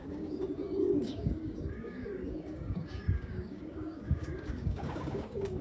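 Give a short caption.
Racing pigeons cooing, several low coos overlapping one another without a break.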